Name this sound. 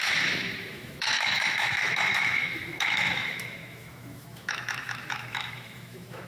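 percussion ensemble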